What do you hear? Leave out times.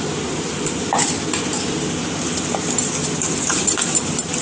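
A metal spoon clinking and scraping against a steel bowl while stirring milk into powdered sugar and biscuit cream.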